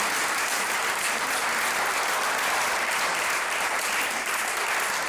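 An audience applauding: dense, steady clapping at an even level.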